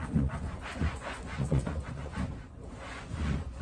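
A paper towel rubbing over the textured plastic side of a trash bin in quick, irregular wiping strokes.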